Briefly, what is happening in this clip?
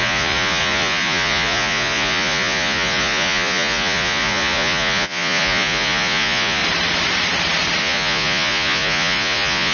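Steady mechanical din of sawmill machinery and a running forklift engine, with a few very brief breaks.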